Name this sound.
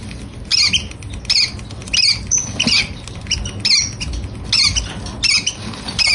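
parrot chick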